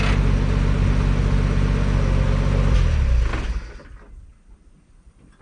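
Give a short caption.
Engine of a 1959 NAPCO Chevrolet Apache 3800 one-ton four-wheel-drive pickup running steadily as the truck pulls up.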